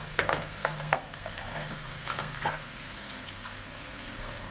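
Metal spoon scraping and clinking against a metal pan as a tomato-and-onion chutney is stirred, over a steady sizzle of frying. The clinks come several in the first second, twice more near the middle, then only the sizzle goes on.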